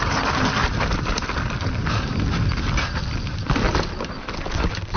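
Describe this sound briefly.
Mountain bike riding down a rough dirt trail.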